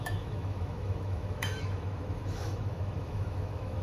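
Two light clinks of kitchen utensils or dishes, a little over a second apart, the second louder and ringing briefly, over a steady low hum.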